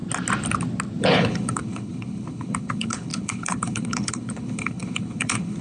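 Typing on a computer keyboard: a run of quick, irregular keystrokes with a louder key press near the end, faint.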